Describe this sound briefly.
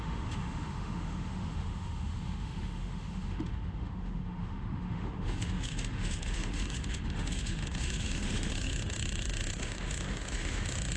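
Wind buffeting the action camera's microphone, with tyre noise on asphalt, as a bicycle descends at speed.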